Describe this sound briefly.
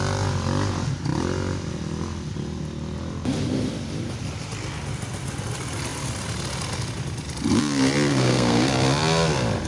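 Motocross motorcycle engines running and revving on an off-road track.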